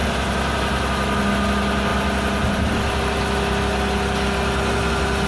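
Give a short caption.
Mack garbage truck's diesel engine idling steadily.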